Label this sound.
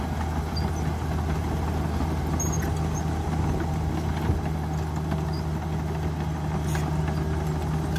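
bulldozer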